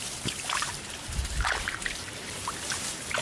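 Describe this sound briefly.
Water sloshing and splashing in short, irregular bursts, about a dozen of them, with quieter dripping and trickling between.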